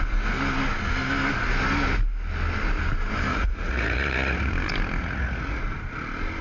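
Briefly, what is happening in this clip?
Can-Am DS450 quad's single-cylinder four-stroke engine raced hard, revving up and down with the throttle, heard from on board, with a few brief drops in the sound.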